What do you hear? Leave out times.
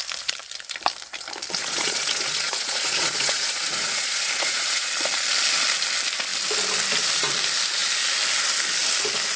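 Oil sizzling and crackling in an aluminium wok as sliced shallots, chilies and egg fry, with scattered sharp pops and clicks.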